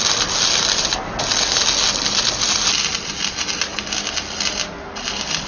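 Stick (covered-electrode) arc welding on steel profile tube: the arc gives a steady crackling sizzle that drops out briefly twice.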